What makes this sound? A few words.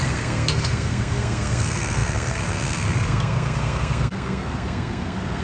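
road traffic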